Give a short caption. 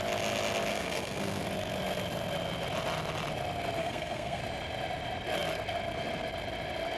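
KTM Super Duke R's V-twin engine under way, its pitch falling and rising several times as the bike slows for and pulls out of the bends, over a steady rush of wind.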